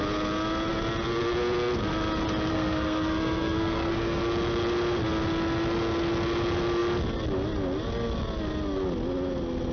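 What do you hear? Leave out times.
Triumph Daytona 675R's 675 cc three-cylinder engine at racing revs under hard throttle, with a steady wind rush over the bike.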